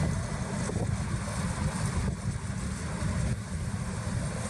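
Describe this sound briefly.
Deutz-Fahr 6090 HTS combine harvester running steadily while cutting wheat: a deep engine rumble with a steady mechanical hiss from the machine on top.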